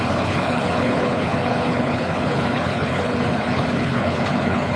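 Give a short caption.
Volvo crawler excavator's diesel engine running steadily.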